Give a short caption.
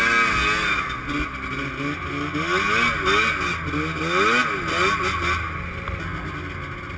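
Snowmobile engine running under throttle in deep snow.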